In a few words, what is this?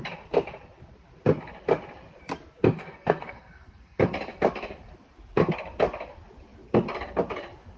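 mountain coaster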